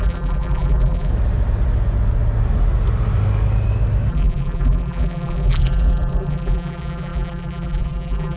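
Cat C15 inline-six diesel of a Peterbilt 389 semi running steadily as the truck drives, with a short, sharp hiss of air about five and a half seconds in.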